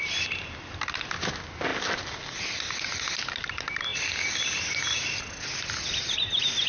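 Krylon aerosol spray paint can hissing in long bursts as a base coat goes onto a deer skull, with a short break about halfway. Clusters of sharp clicks come between and during the sprays, and birds chirp in the background.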